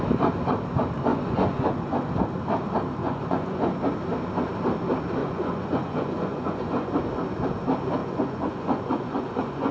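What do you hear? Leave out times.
Steam train pulling away.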